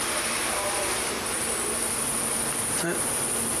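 Crickets chirring in a steady, high-pitched trill that carries on unbroken.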